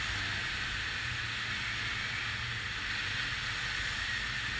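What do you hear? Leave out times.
ATV engine running steadily under way, a low drone with a steady higher whine, along with tyre and trail noise.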